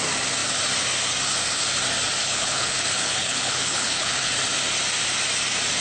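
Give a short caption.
High-pressure water jet at 500 bar spraying in a continuous loud hiss, over the steady hum of the jetting unit's pump engine.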